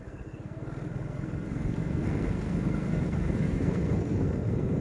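Small motorcycle engine running as the bike rides along, getting louder as it speeds up about a second or two in, then holding steady.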